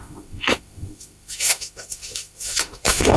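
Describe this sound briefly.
A tarot deck being shuffled by hand.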